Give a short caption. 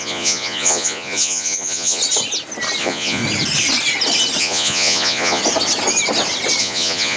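Many caged birds chirping and calling over one another in a dense, unbroken chorus of quick, high chirps and short whistles.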